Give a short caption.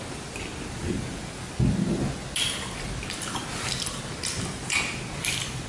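Close-miked chewing and wet mouth sounds of eating a soft, syrupy dessert. Scattered sharp clicks and taps of a metal spoon on ceramic bowls run through it.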